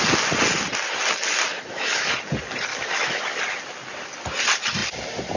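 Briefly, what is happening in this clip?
Gale-force wind gusting across the microphone: a dense rushing noise with frequent buffeting thumps.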